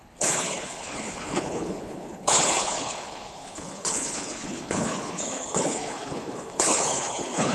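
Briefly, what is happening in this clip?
Badminton rally.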